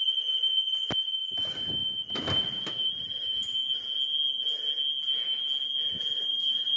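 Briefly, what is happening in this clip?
Building fire alarm sounding one continuous, unbroken high-pitched tone.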